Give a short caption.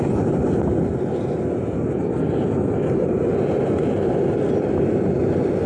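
Homemade diesel oil burner firing into a foundry furnace: a steady rushing roar of compressed-air-atomized diesel burning, driven by a blower fan.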